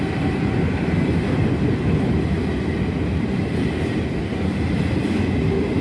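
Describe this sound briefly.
A freight train of hopper wagons rolls past at close range, giving a steady rumble and clatter of wheels on the rails.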